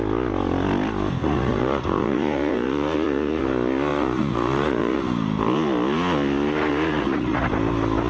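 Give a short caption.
Yamaha YZ motocross bike's engine heard from on board, revving up and falling back again and again as it is ridden hard, its pitch climbing and dropping with the throttle and gear changes.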